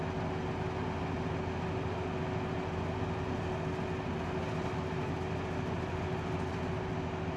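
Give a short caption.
Tracked rice combine harvester running steadily, its engine and threshing machinery under load.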